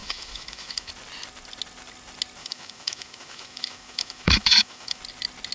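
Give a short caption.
Climbing rope and metal carabiners shifting and clicking against a rope device and harness.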